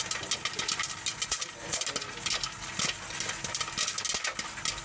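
Popcorn kernels popping in a vending machine's stainless steel popping kettle: irregular sharp pops several times a second, growing denser toward the end, over a steady mechanical hum from the machine.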